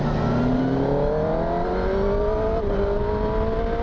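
Kawasaki ZX-10R's inline-four engine accelerating hard, its pitch climbing steadily, dipping once at an upshift about three seconds in, then climbing again, with wind rush building as speed rises.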